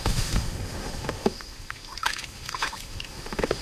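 Scattered knocks and bumps on a plastic fishing kayak with light water sounds, as a caught sunfish is let go and the angler shifts in the seat. Crickets chirr steadily underneath.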